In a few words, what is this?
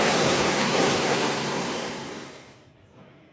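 hiss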